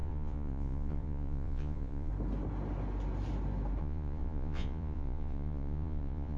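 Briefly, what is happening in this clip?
Fishing boat's engine running steadily with a low, even drone, with a few light clicks over it.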